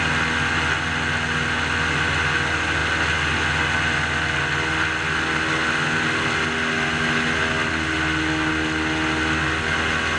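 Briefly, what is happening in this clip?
Airboat's engine and air propeller running steadily as the boat travels across the marsh: a loud, even drone.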